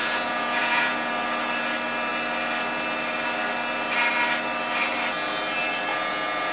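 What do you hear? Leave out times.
Electric hair clippers fitted with a 3 mm guard buzzing steadily while being run over a man's scalp.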